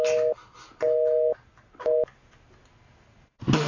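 Telephone busy tone heard on the call: a steady two-note beep sounding three times, about half a second on and half a second off, the third cut short. This is the sign that the other side has hung up. A loud burst of noise starts near the end.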